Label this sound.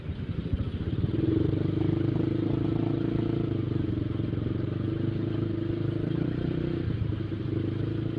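motorcycle engine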